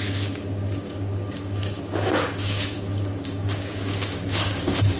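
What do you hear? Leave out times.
Nylon fabric of a packed tent's carry bag rustling as it is handled.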